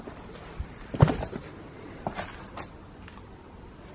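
Footsteps crunching over twigs, leaf litter and scattered debris, with a handful of sharp cracks and knocks, the loudest a little over a second in.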